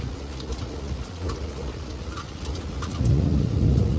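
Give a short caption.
Heavy rain falling steadily, with close drops ticking sharply on hard surfaces.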